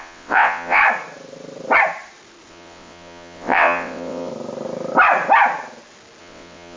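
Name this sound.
dog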